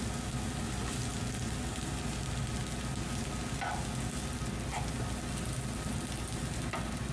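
Egg fried rice sizzling in a frying pan as it is stirred and turned with a slotted spatula. A few sharp knocks of the spatula against the pan, the loudest about three and a half seconds in.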